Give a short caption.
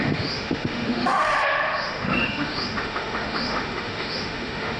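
Muntjac (barking deer) calling.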